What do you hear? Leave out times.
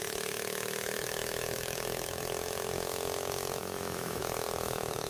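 Racing go-kart engine heard from on board at speed, its pitch climbing along the straights and dropping back as the driver lifts for the corners, several times over.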